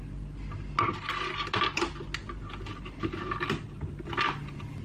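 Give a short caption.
Small metal parts (a bolt and a wire hook) being handled on a wooden board: scattered clicks, taps and short clinking rattles.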